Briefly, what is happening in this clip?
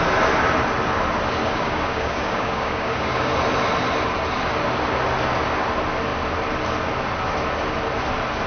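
Mitsubishi NexWay high-speed traction elevator travelling down the shaft, heard inside the car: a steady hum with rushing air noise.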